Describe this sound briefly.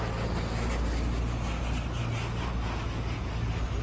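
Street traffic noise.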